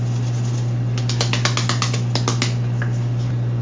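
Parsley spice shaker being shaken over a baking dish: a quick run of light rattling ticks starting about a second in and lasting about a second and a half. A steady low hum runs underneath.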